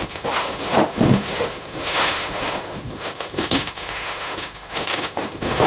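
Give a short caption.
Rustling and crinkling of a large plastic-covered canvas being handled, in irregular short scrapes and crackles.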